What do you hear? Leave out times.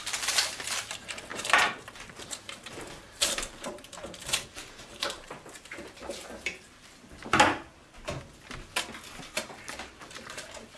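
Hands rummaging inside the open cabinet of a Project Skyhook Bitcoin vending machine: irregular clicks, knocks and rustling as packed items are pulled out.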